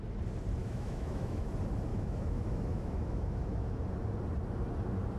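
Deep, steady rush of breaking sea surf, with wind buffeting the microphone.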